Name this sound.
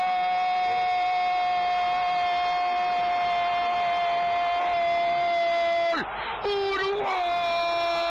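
commentator shout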